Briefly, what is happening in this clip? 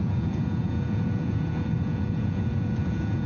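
Airbus jet airliner cabin noise on landing: a steady engine rumble and whine on final approach.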